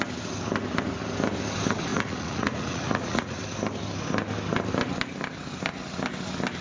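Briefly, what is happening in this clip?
Truck engine idling under a steady low hum.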